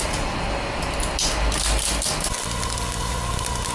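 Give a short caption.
Support material being snapped and picked off a freshly printed plastic 3D print by gloved hands.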